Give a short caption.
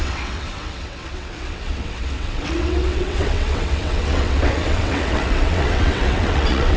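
New York City subway train running on the rails, its wheels clicking over rail joints with some squeal.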